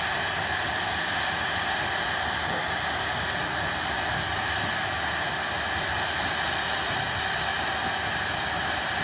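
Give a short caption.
Rebel Crusher mobile jaw crusher running steadily as it crushes concrete blocks: a continuous heavy mechanical din with a steady engine drone.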